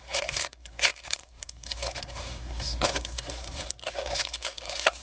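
Foil Yu-Gi-Oh! booster packs crinkling and rustling as they are handled and lifted out of a collector's tin, a dense run of small crackles.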